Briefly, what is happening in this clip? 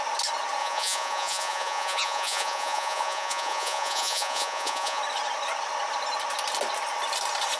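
Dishes and utensils clinking and knocking now and then as they are washed at the sink and set into a plastic dish rack, over a steady background hum.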